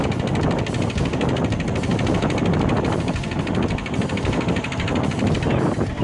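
A small wooden boat's engine running steadily under way, with a rapid, even beat.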